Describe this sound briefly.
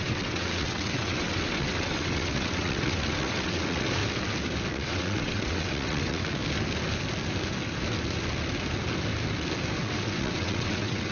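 Heavy rain beating on a car's roof and windscreen, heard from inside the cabin over steady engine and road noise while driving.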